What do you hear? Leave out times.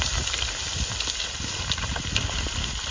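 Wind buffeting the microphone: an uneven low rumble with a hiss over it, and a few faint clicks.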